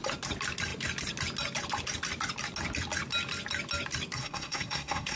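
A fork beating eggs in a mixing bowl, its tines clicking against the bowl in a fast, even rhythm of about six or seven strokes a second.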